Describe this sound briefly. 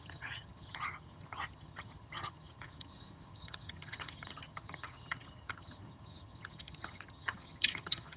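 Domestic cat eating from a bowl: irregular, faint crunching and chewing of food pieces.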